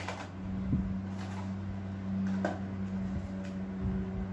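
Cardboard box and packaging being handled and rustled during an unboxing, in a few short bursts, over a steady low hum.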